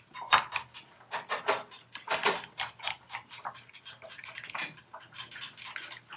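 Spoon stirring sauce in a glass bowl, clicking and scraping against the glass in quick, irregular taps, several a second.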